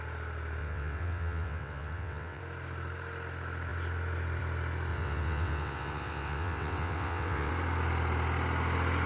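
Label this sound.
tractor engine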